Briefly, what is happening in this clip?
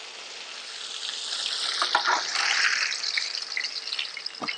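Battered sea bass pieces deep-frying in hot oil in a steel wok, the frying that makes the fish crispy.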